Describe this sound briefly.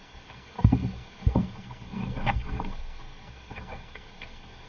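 Canoe being poled downstream through moving shallow water: river water rushing and slapping against the hull, with several sharp knocks of the wooden pole against rocks and the canoe.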